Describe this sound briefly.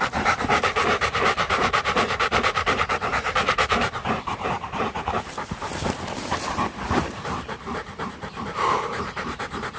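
A Rottweiler and a German Shepherd panting hard, in fast even breaths, from the exertion of a hike.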